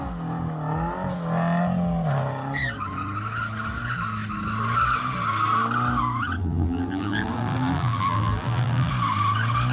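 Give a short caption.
Scion FR-S's flat-four engine revving up and dropping back again and again while drifting, its rear tyres squealing and skidding on the tarmac. The squeal breaks off briefly a few times as the car changes direction.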